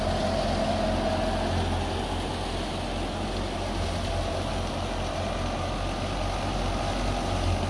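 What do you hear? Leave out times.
Tractor engine running steadily under load, driving a wheat thresher through its power take-off, with the thresher's drum and fan whirring as straw is fed in.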